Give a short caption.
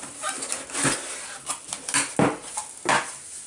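Cardboard boxes being opened and handled: packing tape slit and peeled, cardboard scraping and rustling.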